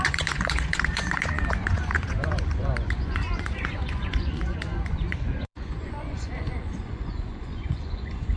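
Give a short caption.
Shouting voices of players and spectators across an outdoor football pitch, over a steady low wind rumble on the microphone.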